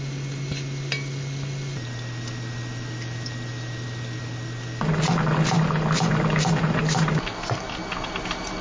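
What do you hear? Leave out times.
A metal spoon clinks sharply against a cast-iron pot several times in stirring.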